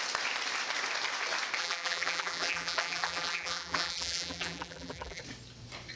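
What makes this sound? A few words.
applause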